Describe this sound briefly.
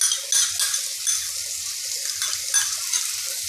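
A spoon scraping and tapping out a metal bowl of curd over a hot pan.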